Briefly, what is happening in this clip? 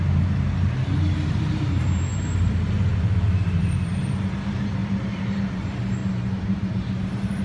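Engines of a slow-moving line of sports cars and motorcycles making a steady low drone that barely changes pitch.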